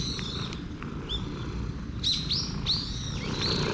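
Small birds chirping: a string of short, high, downward-sweeping calls, densest in the second half, over a steady low background rumble.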